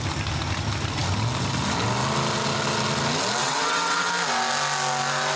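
Mega truck's engine revving and launching down a mud bog track: the revs climb steeply about three seconds in, dip about a second later, then hold high under throttle.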